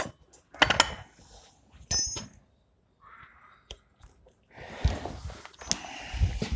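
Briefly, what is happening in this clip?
Scattered clicks and knocks of parts and tools being handled against the car's steel body panel.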